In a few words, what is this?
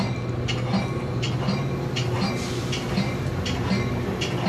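train bell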